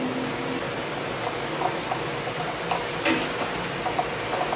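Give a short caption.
Hands working marinade into raw chicken legs in a ceramic bowl: scattered small wet ticks and squelches, with a few sharper clicks against the bowl.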